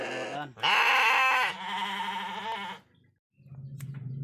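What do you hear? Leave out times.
Sheep bleating loudly.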